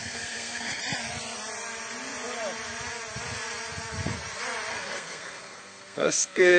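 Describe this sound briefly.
Small quadcopter drone hovering low, its propellers giving a steady, multi-toned buzzing whine, with a gusty rumble of air on the microphone.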